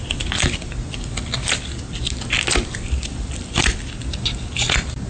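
Hand-handled slime giving six sharp snapping pops about a second apart as it is pulled and pressed.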